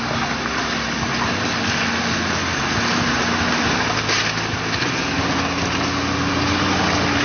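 Toyota LandCruiser 80 series 4.2 turbo diesel engine pulling slowly through a rocky creek crossing, with tyres splashing through shallow water. The engine note holds steady and steps up a little about halfway through as the truck comes closer and gets louder.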